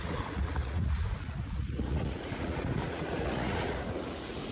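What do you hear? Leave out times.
Shallow surf washing in and out over wet beach sand, with wind buffeting the microphone.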